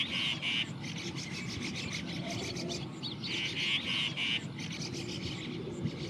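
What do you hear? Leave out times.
Small birds chirping and twittering.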